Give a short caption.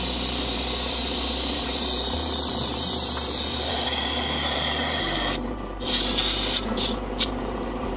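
Compressed air hissing steadily from an air hose as a blow-gun nozzle is swapped onto its fitting.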